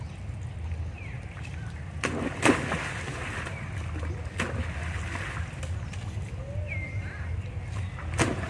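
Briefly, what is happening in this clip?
Macaques splashing in a pond: a series of irregular water splashes and sloshes.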